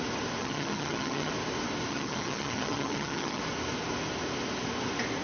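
Converted Olson downdraft waste-oil furnace running with its circulation blower just kicked on: a steady rush of air from the blower over the low hum of the furnace. The high hiss eases off a little near the end.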